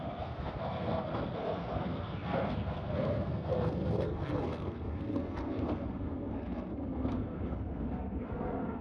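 Military jet engines running, a loud steady rumble, as a formation of demonstration jets gets under way for takeoff.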